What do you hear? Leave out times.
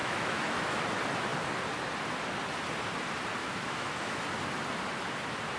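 Steady rushing noise of a motorboat under way on choppy water: wind across the bow-mounted camera's microphone and water rushing along the hull.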